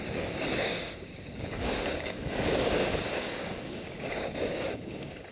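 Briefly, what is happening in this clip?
Wind rushing over the microphone of a skier moving fast downhill.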